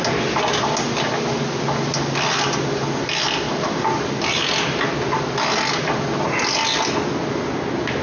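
A ratchet with a 14 mm socket clicking in short bursts, about one a second, as it runs the bolts into the catalytic converter pipe's rear exhaust flange.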